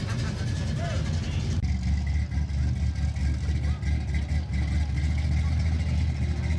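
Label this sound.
car engine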